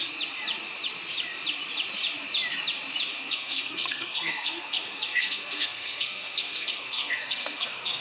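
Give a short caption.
A steady, high-pitched pulsing chorus, insect-like.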